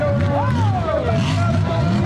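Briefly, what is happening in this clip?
Mega mud trucks' engines running hard down the race course, the pitch climbing and dropping again and again as the drivers rev through the mud and over the jumps.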